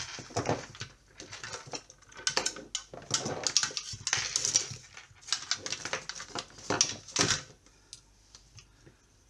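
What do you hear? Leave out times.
Hands handling a plastic fan base, circuit boards and a mains cable on a silicone work mat.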